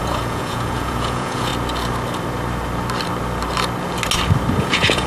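Pencil scratching as it draws a line on a log's sawn face along a tape measure blade. About four seconds in comes a sharp click, then a few light knocks.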